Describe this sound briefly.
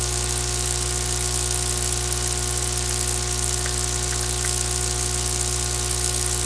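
Steady electrical mains hum with many overtones over a hiss, unchanging throughout.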